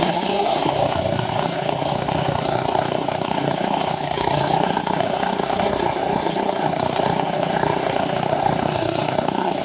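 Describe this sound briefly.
An engine running steadily at constant loudness.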